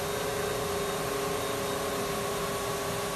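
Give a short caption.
Haas VF-4 vertical machining center running its spindle warm-up program.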